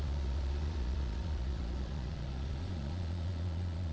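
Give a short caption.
In-cockpit drone of a Van's RV-7's piston engine and propeller in flight.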